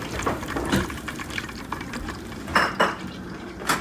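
Metal tongs and fried chicken knocking against a deep fryer's wire basket and a wire cooling rack, with a few sharp clacks, the loudest near the end, over a faint sizzle of hot oil.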